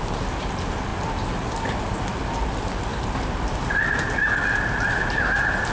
Soundscapes > Nature
After rain - birds, great ocean road, Australia
road, ocean, Australia, great, After, birds, rain